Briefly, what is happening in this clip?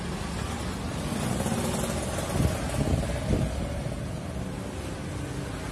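Road traffic on a city street: cars and motorbikes running past.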